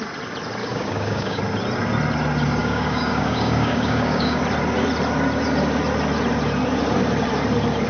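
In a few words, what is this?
boat motor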